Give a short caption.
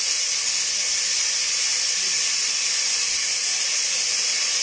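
Oxy-acetylene cutting torch hissing steadily as its flame and oxygen jet cut around a pipe.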